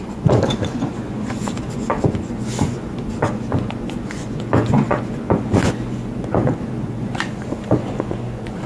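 Coloured pencil scratching and tapping on paper in short, irregular strokes, faint, over a low steady hum.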